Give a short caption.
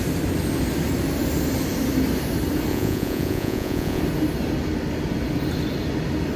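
Freight train of open box wagons rolling past: a steady rumble of steel wheels on rail.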